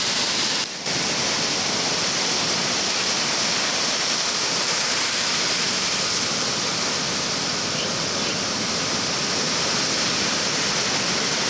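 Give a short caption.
Ocean surf breaking and washing around a beached boat hull, a steady rush of noise.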